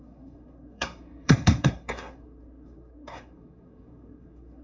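A metal spoon clinking and tapping against cookware as mashed potatoes are spooned onto meatloaf muffins: a few sharp clicks, three close together about one and a half seconds in, and a fainter one a little later.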